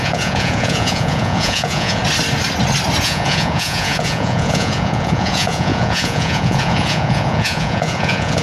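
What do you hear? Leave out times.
A long freight train of bogie open box wagons rolling steadily past, a continuous rumble of wheels on rails broken by frequent clicks and knocks.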